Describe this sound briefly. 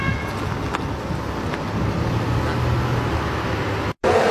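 BMW car engine running hard while drifting, with tyre noise.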